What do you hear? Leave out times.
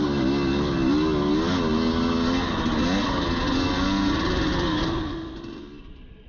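2021 Husqvarna TE250i's single-cylinder two-stroke engine being ridden hard, its pitch rising and falling as the throttle opens and closes.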